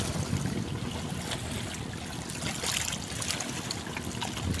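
Small waves lapping and splashing close by, over a steady low rumble.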